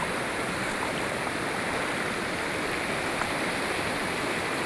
Walking in the stream, Hot weather
Hualien County, Taiwan, 28 August 2014